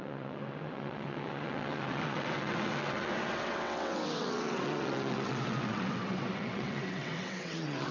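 Bentley Continental GT3's twin-turbo V8 racing engine at full throttle as the car approaches and passes, its note dropping in pitch about four to five seconds in, with tyres hissing through spray on the wet track. A second falling engine note follows near the end.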